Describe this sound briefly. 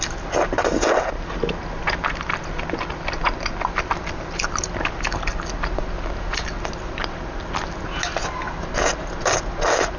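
Close-up chewing and slurping of thick, chewy sweet-potato starch noodles (fen haozi) in chili oil, with many small wet mouth clicks and several louder slurps spread through.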